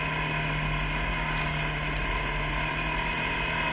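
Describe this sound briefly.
Skip Barber formula race car's engine heard from onboard, held at high revs with its pitch climbing slowly.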